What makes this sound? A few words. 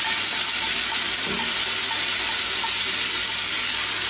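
frying onion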